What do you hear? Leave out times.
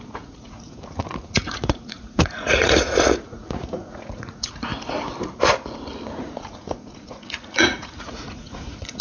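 Close-up eating sounds: chewing and smacking of a mouthful of food, broken by short clicks of chopsticks against the dishes and a few louder wet mouth noises.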